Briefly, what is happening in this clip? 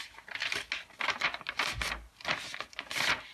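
Sheet of paper rustling and crinkling as it is handled and folded into an origami envelope fold, in a quick irregular run of crisp strokes.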